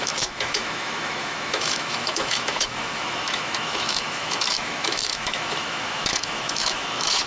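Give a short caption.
Socket ratchet wrench clicking in short irregular runs as it works a bolt on a lawnmower engine's muffler cover, with small metallic clinks from the tool and bolt.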